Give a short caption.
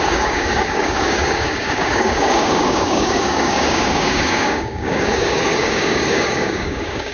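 Snowboard sliding and carving over hard, frozen groomed snow: a continuous loud scraping rattle from the board, with wind rushing over the microphone, dipping briefly a few times.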